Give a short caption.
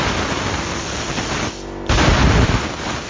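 CNC plasma cutting torch cutting steel sheet: a loud, steady hissing rush of the plasma arc.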